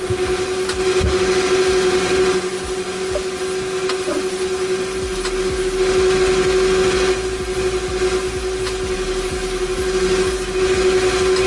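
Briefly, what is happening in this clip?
Bench grinder running with a steady motor hum while a used bandsaw blade is pressed against its wheel, giving a hissing grind.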